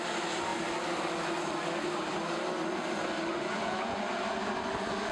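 Several BriSCA F2 stock cars racing on the oval together. Their engines run hard and overlap, each rising and falling in pitch as the cars accelerate and lift round the bends.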